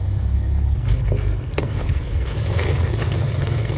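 Chicken pieces in hot broth simmering in a steel pot while a wooden spatula stirs them, with a couple of sharp clicks about a second in and a hissing, bubbling sound building from about halfway, over a steady low rumble.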